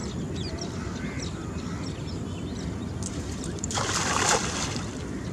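A hand-thrown cast net lands on the water about three and a half seconds in, a brief spreading splash as its weighted rim hits the surface. Small birds chirp, and a steady low rumble runs underneath.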